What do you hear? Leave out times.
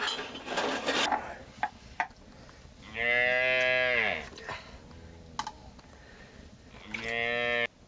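Cattle mooing.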